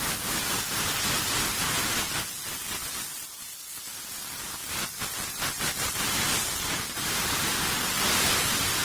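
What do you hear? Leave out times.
Steam cleaner gun blasting a jet of steam.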